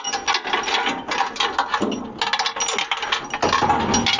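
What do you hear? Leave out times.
Small metal items clinking and rattling as they are handled and put into a storage box, with many quick irregular clicks and knocks throughout.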